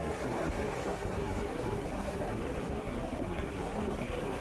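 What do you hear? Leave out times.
Steady wind buffeting the microphone over the road and engine noise of a moving vehicle driving at speed.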